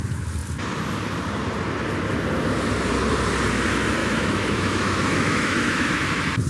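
Road traffic on a bridge: the steady tyre noise of passing vehicles, starting suddenly under a second in, growing louder and then cutting off abruptly shortly before the end.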